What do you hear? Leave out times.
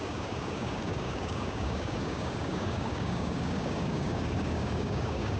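Shallow, rocky creek rushing over stones.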